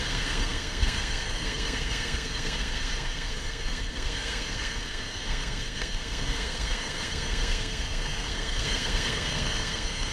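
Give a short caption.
Wind rushing and buffeting over the microphone of a camera on a moving motorcycle at road speed, mixed with the bike's engine and tyre noise, as a steady, loud rush with deep rumble.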